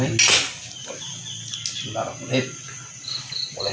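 A machete blade gives one sharp metallic clank about half a second in, then goes quiet, over crickets chirping steadily in the background.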